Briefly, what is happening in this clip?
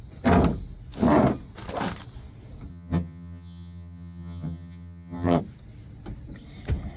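Ford truck bed extender being unfolded by hand: a run of short scrapes and knocks as its hinged panels swing open.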